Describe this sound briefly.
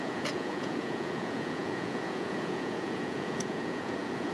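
Steady, loud rush of water, from heavy rain or the river.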